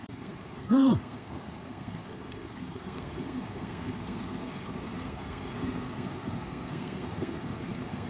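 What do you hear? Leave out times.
Steady rush of a mountain stream flowing over rocks.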